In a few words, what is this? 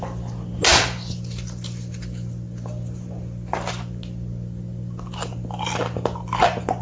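chewing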